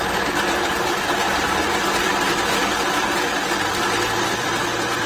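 High-speed blender running at high speed, chopping Irish moss (sea moss): a steady motor with the churn of the contents in the jar. A low hum joins about three and a half seconds in.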